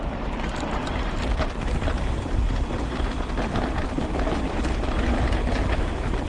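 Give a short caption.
Norco e-mountain bike riding fast down a dirt singletrack: wind buffeting the helmet-camera microphone over tyres rolling on dirt and the bike rattling over the bumps.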